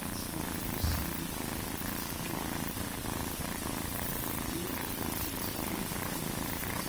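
A silver mackerel-tabby RagaMuffin kitten purring faintly and steadily while being stroked on the head, a sign of contentment, with a brief soft thump about half a second in.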